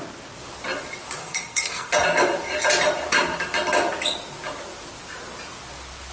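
Light metal clinks and knocks of an adjustable wrench and a chrome shower mixer's fittings as the mixer is tightened onto its wall connectors, a string of them between about a half and four seconds in.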